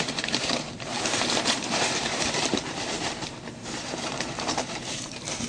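Packing paper rustling and crinkling, a continuous irregular crackle as hands pull it out of a cardboard shipping box.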